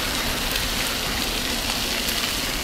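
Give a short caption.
Bicycle tyres rolling over a gravel path: a steady crackling hiss with a few faint ticks from the grit.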